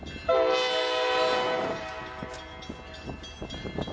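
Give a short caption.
Diesel locomotive air horn sounding for a grade crossing.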